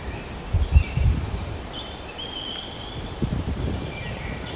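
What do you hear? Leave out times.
Small birds chirping on and off in the background, over quiet outdoor ambience. A few dull thumps.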